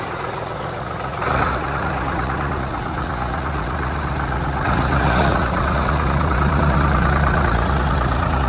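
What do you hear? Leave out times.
Ford 3000 tractor's three-cylinder engine running steadily.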